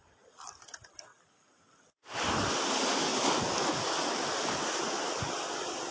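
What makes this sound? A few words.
ocean surf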